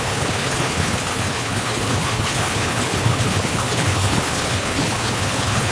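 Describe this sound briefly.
Small mountain waterfall: a steady rushing of water spilling down a rock channel into a pool.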